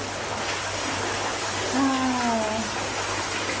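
Hot spring water splashing steadily into an outdoor rock bath, an even watery hiss. About two seconds in, a woman gives a brief hum that falls in pitch.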